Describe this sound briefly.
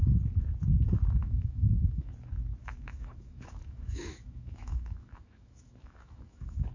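Footsteps walking through dry fallen leaves: irregular crunching and thudding steps, with a few pauses.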